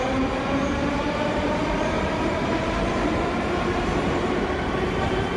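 Moscow Metro train accelerating out of the station, its electric traction motors whining and rising slowly in pitch over the loud rumble and rattle of the wheels on the rails.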